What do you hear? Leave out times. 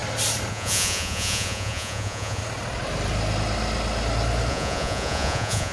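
Diesel engine of a PODS container delivery truck running and pulling away, with short sharp hisses of air released from its air brakes.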